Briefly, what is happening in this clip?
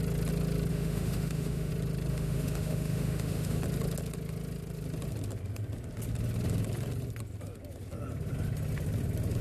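Golf cart motor running as the cart drives along a trail, its pitch rising as it picks up speed and dipping briefly a few times as it eases off.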